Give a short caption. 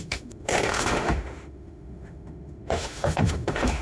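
Flat-pack cardboard box and its packaging being handled and opened: irregular rustling, with scattered sharp clicks, taps and knocks of the box and its parts coming in short bursts.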